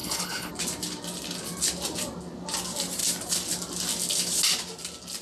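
Close-miked crinkling and small clicks of a plastic drinking straw being handled and unwrapped, with one sharp click about four and a half seconds in.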